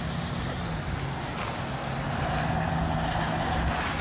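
Gusty wind and rain rushing steadily, with a low motor hum running underneath and a faint higher tone joining about halfway through.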